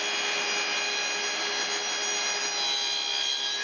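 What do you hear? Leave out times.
Makita table saw ripping a wooden board along its fence, the motor's whine wavering and dipping as the blade takes the load.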